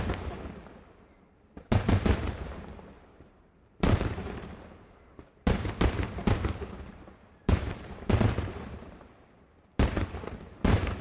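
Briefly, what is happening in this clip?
Daytime aerial fireworks shells bursting in loud, sharp bangs, each trailing off in echo.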